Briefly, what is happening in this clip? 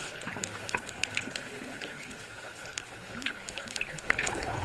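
Scuba diver breathing through a regulator underwater.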